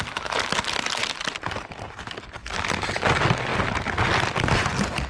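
Foil cookie-package wrapper crinkling and crackling as it is handled and pulled at with one hand to tear it open, heavier and louder through the second half.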